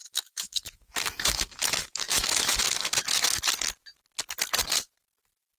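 A plastic 3x3 puzzle cube being turned quickly by hand, its layers clicking and clacking in rapid runs. The sound cuts off suddenly about five seconds in.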